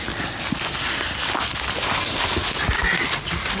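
Footsteps and light rustling on dry grass, with scattered soft knocks and one low thump about three seconds in.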